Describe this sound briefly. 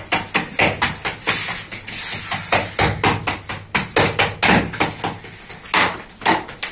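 Flatbread dough slapped and tossed between a baker's bare hands as it is stretched.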